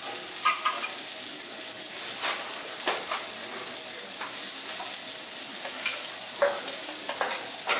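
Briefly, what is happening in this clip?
Food sizzling on a teppanyaki iron griddle, a steady hiss, with scattered sharp clicks and taps on the hot plate.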